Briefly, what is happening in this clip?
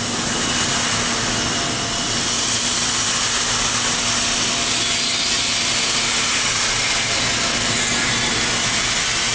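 Probat G75 drum coffee roaster running: a steady low hum under a loud, even rushing noise that swells and eases a little but never stops.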